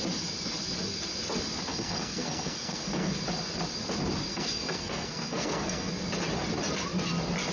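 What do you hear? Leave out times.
Railroad cars' steel wheels rolling on the rails with clicking and high flange squeal, heard from aboard a coach.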